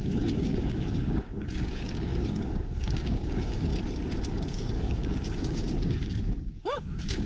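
Mountain bike riding fast down a dirt trail: tyres rumbling and the bike rattling over the bumps, with wind buffeting the camera microphone. A brief rising squeak about seven seconds in.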